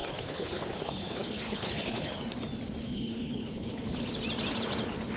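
A large flock of small birds calling, many short overlapping chirps over a steady background hiss.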